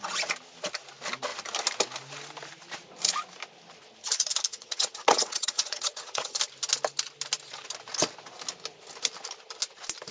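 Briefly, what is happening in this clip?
Helinox-style collapsible camping chair being assembled: its jointed aluminium poles clack and rattle as they are unfolded and clicked into the frame, with the nylon seat fabric rustling as it is fitted onto the frame. Many sharp clicks and knocks come in quick, irregular succession.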